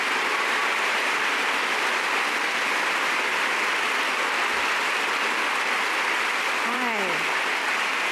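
Large audience applauding steadily, dying away near the end. A single voice calls out briefly about six and a half seconds in.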